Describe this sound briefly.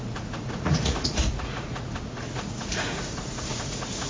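Unbrush detangling brush drawn through wet, conditioner-soaked hair: a faint, rapid crackle of bristles passing through the strands.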